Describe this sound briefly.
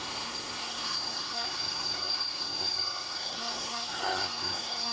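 CopterX 450 Pro electric RC helicopter hovering low: a steady whine from its brushless motor and drive gears mixed with the whir of the spinning rotor blades, holding an even pitch and level throughout.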